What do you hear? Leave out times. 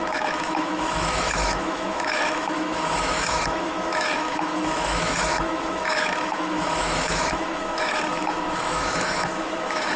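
Gould & Eberhardt metal shaper taking roughing cuts on A36 steel.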